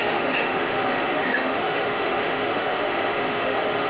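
Two faint, small clicks over a steady background hiss as a glass tube is handled in a hot-wire glass cutter, glass touching the tool's metal frame.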